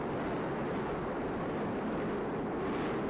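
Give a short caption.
Moscow Metro Moskva-2020 train pulling out of the station and running past along the platform. It gets louder as it gathers speed.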